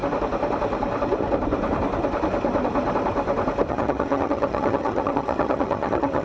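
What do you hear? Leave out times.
Narrow-gauge (12¼-inch) steam locomotive built by the Exmoor Steam Railway, heard from the footplate as it runs steadily and works hard with four coaches on a 1 in 60 gradient. A steady tone runs through the running noise.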